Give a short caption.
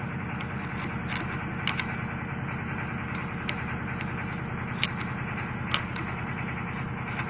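A steady engine drone runs throughout, with scattered sharp metallic clinks, about a dozen in all, as steel pry bars work against a marine gearbox's thrust plate to lever out its pin.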